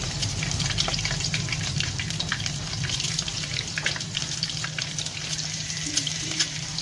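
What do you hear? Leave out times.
Peeled hard-boiled eggs frying in very hot oil in a wok.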